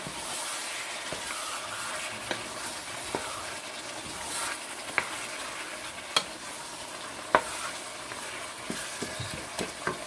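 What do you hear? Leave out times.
Chopped cabbage and tomatoes sizzling in oil in a hot pot while a wooden spoon stirs them, knocking sharply against the pot now and then.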